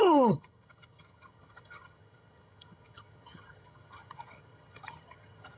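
A man's short loud cry right at the start, sliding steeply down in pitch over about half a second. Then faint clicking, wet mouth sounds as he sucks and chews three Barnett's Mega Sour hard candies at once.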